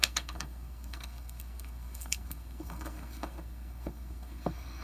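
A few faint, sharp clicks and taps from handling cardstock pieces and a pencil on a tabletop, with a couple more near the end as the pencil goes to the paper.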